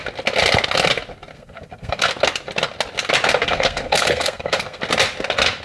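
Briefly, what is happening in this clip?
Plastic packaging crinkling and crackling in dense runs as a small toy pet is unwrapped by hand.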